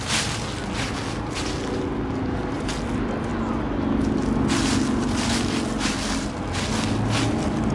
Schloßpark, Spandauer Damm, Berlin, Germany - Dryleaves